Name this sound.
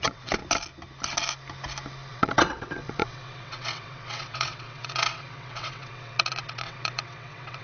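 plastic chain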